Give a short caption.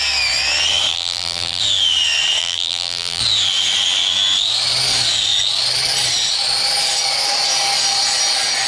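Electric hoof-trimming grinder cutting a cow's hoof.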